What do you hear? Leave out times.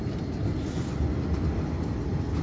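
Tram running on its rails.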